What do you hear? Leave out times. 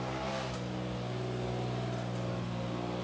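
Off-road Jeep's engine running at steady, high revs under load as it climbs a steep slope.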